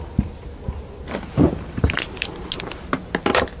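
Dry-erase marker writing on a whiteboard: a series of short, sharp strokes beginning about a second in.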